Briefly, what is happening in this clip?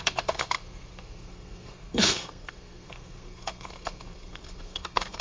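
Typing on a computer keyboard in irregular bursts of keystrokes, some runs fast and dense, over a steady low hum.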